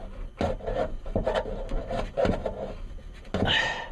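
Hand and sleeve rubbing and knocking inside a washing-machine outlet box while the hot-water shutoff valve is turned closed: scattered clicks and knocks, with a short louder rasp near the end.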